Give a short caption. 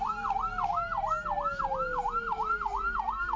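Ambulance siren sounding two tones at once.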